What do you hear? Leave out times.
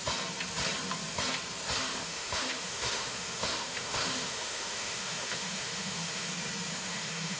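Steam locomotive standing with steam hissing steadily, over a low hum.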